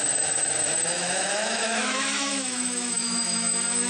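DJI F550 hexacopter's six electric motors and propellers throttling up for takeoff, a whine rising in pitch about one and a half seconds in, then settling into a steady multi-toned buzz as it hovers.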